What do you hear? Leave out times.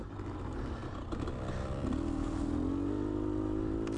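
Dirt bike engine revving up and down as the throttle is worked over and over, with a few sharp knocks along the way.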